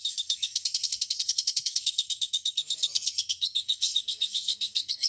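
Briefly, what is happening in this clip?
Lovebird giving its long 'ngekek' chatter: a continuous shrill trill of very fast repeated notes, with only brief breaks.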